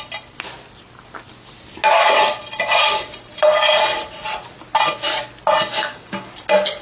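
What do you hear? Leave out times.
A metal spoon scraping and knocking in a frying pan as fried soya chunks are scooped out. A few scrapes open.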